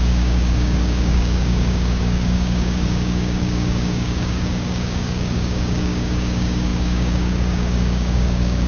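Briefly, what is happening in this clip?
Steady static hiss over a low, steady electrical hum: the background noise of an open broadcast audio feed.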